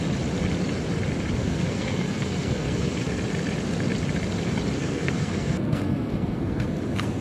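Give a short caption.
Campfire burning with a steady low rush, with sharp pops from the burning wood.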